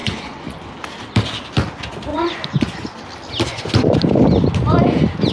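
A football being passed against a wall and trapped on artificial turf: several sharp knocks of boot on ball and ball on wall, with a busier run of touches and shuffling steps about three and a half seconds in.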